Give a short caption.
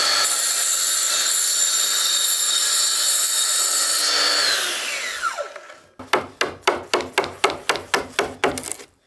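Knocks and taps on timber.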